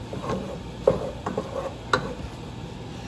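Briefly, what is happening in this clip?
Wooden spoon stirring and breaking up cooked ground meat and spices in a metal pot.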